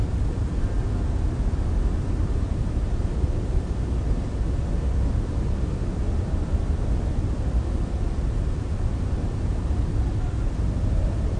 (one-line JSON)
{"title": "klein zicker: ehemalige sowjetische militärbasis - the city, the country & me: former soviet military base", "date": "2013-03-06 16:26:00", "description": "cold winter day, quiet ambience of the former soviet military base\nthe city, the country & me: march 6, 2013", "latitude": "54.28", "longitude": "13.69", "altitude": "10", "timezone": "Europe/Berlin"}